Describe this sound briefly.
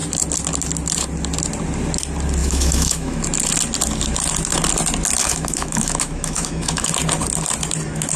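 Plastic seal being picked at and peeled off a diecast model's box: a dense, uneven run of small clicks, crackles and crinkles from handling the plastic.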